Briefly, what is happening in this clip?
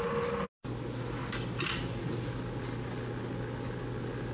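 Instant Pot control panel giving a short high beep as the Cancel button is pressed to stop the sauté, over a steady hum. After a cut, two light metallic clicks as the stainless steel inner pot of boiled milk is lifted.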